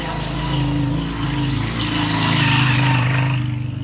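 Small motorcycle engine approaching and passing close by, getting louder to a peak nearly three seconds in, then dropping away.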